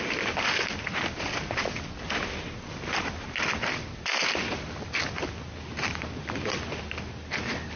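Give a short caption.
Footsteps crunching and rustling through dry fallen leaves and twigs, an irregular walking rhythm.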